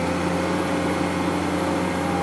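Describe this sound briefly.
Komatsu PC200 hydraulic excavator's diesel engine running steadily under working load, with occasional knocks and scrapes as the bucket digs through dumped rubbish and rock.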